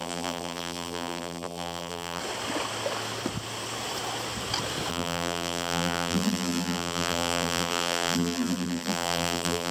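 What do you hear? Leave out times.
River water rushing steadily over shallow riffles.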